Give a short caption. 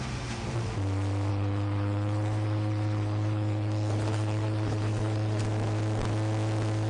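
Tuk-tuk's small engine running under load, heard from the open passenger seat.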